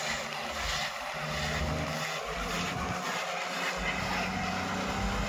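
A vehicle's engine running steadily under a constant hiss of road and wind noise.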